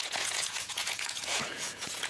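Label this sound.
plastic packaging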